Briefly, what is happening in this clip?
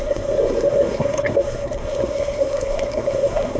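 Muffled underwater sound picked up through a waterproof action-camera housing: water sloshing and gurgling over a steady hum.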